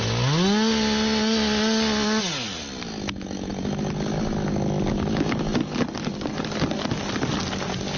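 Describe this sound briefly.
Two-stroke chainsaw cutting wood, its engine pitch sagging and wavering under load and climbing again when freed.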